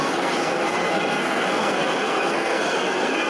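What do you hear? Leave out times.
Airbus A320-214 taxiing on its CFM56-5B turbofans at low power, a steady rushing jet noise with a faint high whine.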